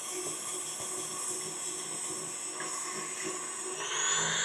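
KitchenAid stand mixer motor running with a steady whine as it beats eggs and sugar. About four seconds in, the speed is turned up, and the motor gets louder with a rising high whine that then holds steady.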